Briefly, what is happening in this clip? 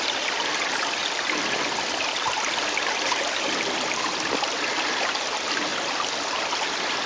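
A small forest brook trickling steadily.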